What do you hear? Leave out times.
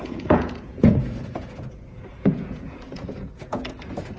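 Irregular knocks, clicks and thunks of a computer tower's metal case and its cables being handled while a cable is plugged into the back.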